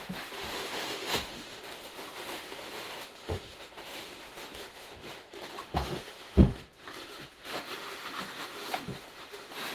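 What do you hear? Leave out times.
Clear plastic bag rustling and crinkling as it is worked off a chainsaw, with a few dull thumps.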